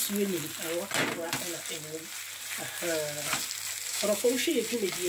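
Minced-meat filling sizzling as it fries in a non-stick pan, stirred and scraped with a spatula, with clicks as it knocks the pan. A person's voice is heard over it in stretches.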